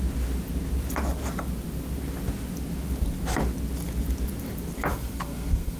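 A wooden spoon scooping stew and mixing it into rice in wooden bowls, with three light knocks of spoon on bowl about one, three and a half and five seconds in, over a low steady hum.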